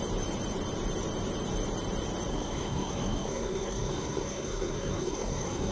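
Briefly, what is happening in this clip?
UV laser marking machine running steadily while it marks glass: an even mechanical whir with a few thin, high, steady whines over it.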